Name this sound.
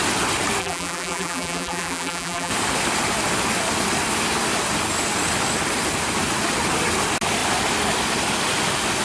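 background noise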